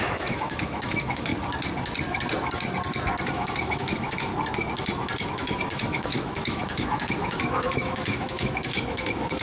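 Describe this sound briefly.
Skipping rope in use.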